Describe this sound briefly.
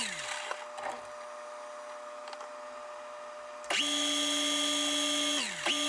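Metal lathe running with a steady motor whine, its spindle turning a steel workpiece. It runs in three stretches that start and stop abruptly.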